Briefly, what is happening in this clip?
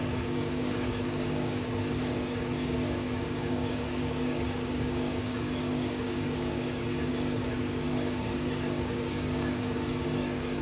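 Small drum coffee roaster running with a steady mechanical hum from its drum motor and fan, the charge of Vietnamese peaberry beans churning in the drum early in the roast, before drying ends.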